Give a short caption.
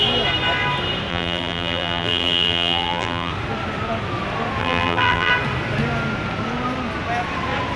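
Busy street traffic at a crowded intersection.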